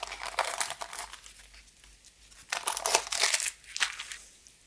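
Foil wrapper of a trading-card booster pack crinkling and rustling in the hands as it is opened out and the cards are taken out, in several short bursts: through the first second, again around three seconds in and briefly near four seconds.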